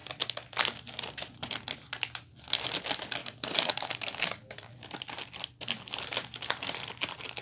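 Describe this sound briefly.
Gift wrapping paper crinkling and rustling as it is handled and folded around a present, with irregular sharp crackles and tearing sounds.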